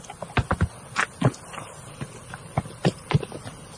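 Footsteps and light knocks of boots on a pile of stones and leaf-littered ground: about a dozen short, irregular clicks and taps.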